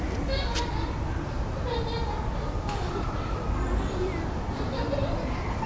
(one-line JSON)
{"title": "berlin wall of sound-heidkampgraben. j.dickens 020909", "latitude": "52.47", "longitude": "13.48", "altitude": "37", "timezone": "Europe/Berlin"}